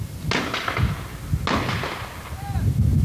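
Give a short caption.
Flintlock muskets fired by a kneeling line of soldiers in a ragged volley: four separate sharp shots.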